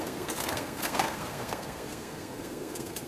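Windstorm heard from inside a caravan: a faint, steady rushing of wind with occasional light ticks from the buffeted van.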